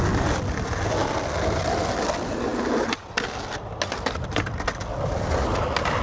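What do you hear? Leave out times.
Skateboard wheels rolling on rough asphalt, a steady rumble broken by sharp clacks of tail pops and landings, with trucks grinding along a ledge.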